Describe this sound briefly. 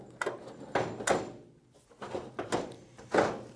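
Irregular metal clunks and knocks, about a dozen, each ringing briefly, as a steel tube section is pushed and wiggled into place between the VW chassis's rear torsion housings for a test fit. The piece is catching on something up front rather than sliding home.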